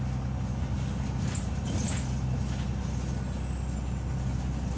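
Wright Gemini 2 double-decker bus on a VDL DB300 chassis, its diesel engine droning steadily as it drives along, heard from inside the passenger saloon. There are a few light rattles about two seconds in.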